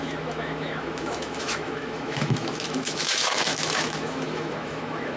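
Foil trading-card pack wrapper crinkling as it is handled and opened, loudest about three seconds in, after a few light clicks of cards being handled.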